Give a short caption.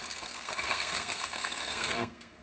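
Stick (MMA) welding arc from a coated electrode, fed by a Hanshin HST-200MIG welder in arc mode, crackling steadily as the bead is run.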